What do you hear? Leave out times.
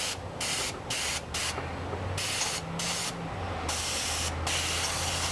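Airbrush spraying paint in short bursts, the air hiss cutting off and starting again many times as the trigger is worked, over a faint low hum.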